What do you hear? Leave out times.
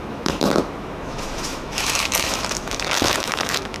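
A corrugated cardboard box being folded into shape by hand: irregular crackles and knocks as the flaps bend and crease.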